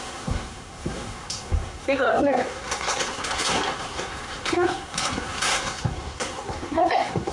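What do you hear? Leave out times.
Wrapping paper crinkling and tearing in short, scattered crackles as a dog rips into a present, with a few brief exclamations from a person.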